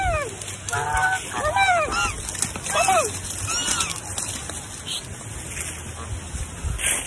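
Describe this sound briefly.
Domestic geese honking.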